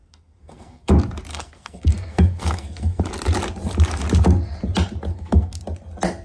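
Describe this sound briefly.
One hand gripping and twisting the plastic screw cap of a metal tin of Rustins Danish Oil without getting it open.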